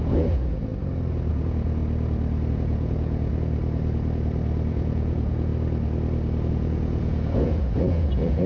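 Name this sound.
motorcycle engine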